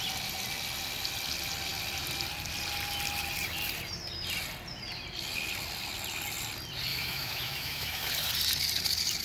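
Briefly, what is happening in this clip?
A small toy RC car's wheels churning and splashing through shallow water, a steady watery trickling and sloshing.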